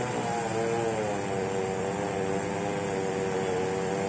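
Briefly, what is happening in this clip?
Two-stroke chainsaw running under load as it splits a very large merbau log.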